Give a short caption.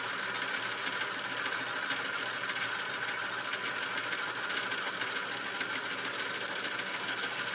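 Metal lathe running steadily, turning a five-inch metal pulley blank between centers while the cutting tool takes a light cleanup pass along it.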